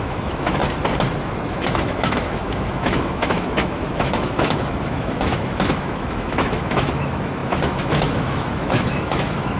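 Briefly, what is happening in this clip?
Narrow-gauge steam train's cars rolling past, the wheels clicking steadily over the rail joints, fading slowly as the train draws away.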